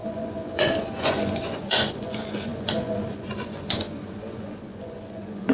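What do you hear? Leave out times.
A serving spoon scraping and knocking against a kadai and a serving dish as chickpea curry is spooned out. Several short, sharp clatters and scrapes.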